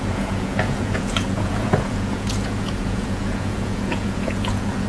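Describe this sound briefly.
Close-miked chewing and wet mouth smacks of someone eating curry and rice by hand, with scattered squelching clicks as fingers mix the rice and curry on a steel plate.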